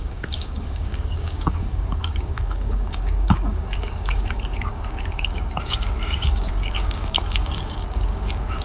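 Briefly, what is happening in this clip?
Small dog chewing and crunching raw chicken on the bone: faint, wet gnawing with many quick, sharp crunches and clicks throughout.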